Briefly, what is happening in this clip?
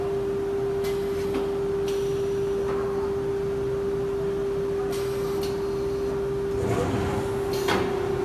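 Woodworking router center running, its spindle giving a steady high whine, with short hisses and clicks at intervals.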